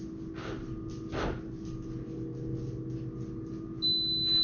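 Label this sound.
pressure cooker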